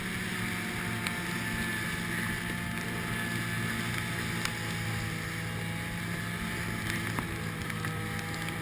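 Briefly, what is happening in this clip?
Polaris Indy Widetrak snowmobile engine running steadily under way, its pitch wavering slightly with the throttle, with wind rushing over the microphone and a few faint clicks.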